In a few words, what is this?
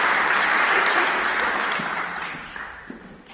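applause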